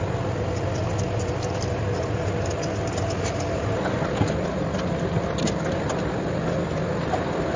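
Overhauled Yuchai diesel engine of a Yutong bus idling steadily, a constant even hum with a few light clicks.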